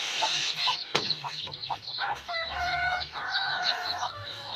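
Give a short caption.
Chickens clucking.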